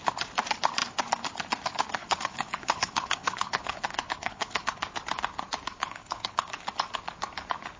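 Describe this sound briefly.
Quick, even hoofbeats of a gaited horse (Tennessee walking horse type) on asphalt, moving at a fast street gait.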